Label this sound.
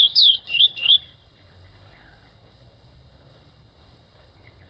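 songbird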